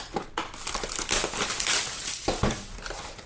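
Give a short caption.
A sealed 2020 Panini Select baseball card box being unwrapped and opened: wrapping and cardboard crinkling and tearing in a run of irregular crackles, with a few sharper tears or snaps along the way.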